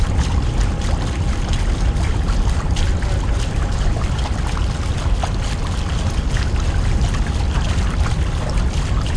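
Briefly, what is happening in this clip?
Water sloshing and trickling against a boat's hull, with many small splashes over a steady low rumble.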